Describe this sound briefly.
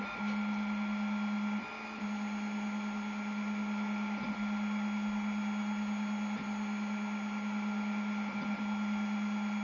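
Snapmaker 2.0 A150 laser engraver at work cutting plywood.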